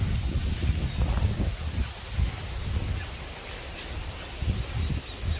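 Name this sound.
birds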